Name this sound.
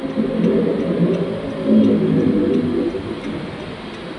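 car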